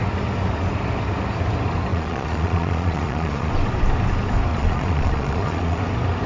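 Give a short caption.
A steady low hum with no distinct events.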